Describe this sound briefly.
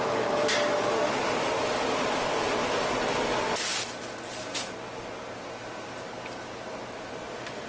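Gas burner flame burning loudly with a steady rushing sound inside a stainless-steel roasting drum oven.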